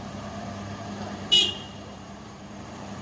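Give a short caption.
Steady low hum of vehicle engines running in slow, queued traffic.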